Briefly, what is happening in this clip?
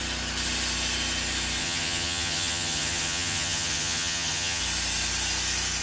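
Norwood portable band sawmill running steadily, its engine holding a constant speed as the band blade is pushed through a log.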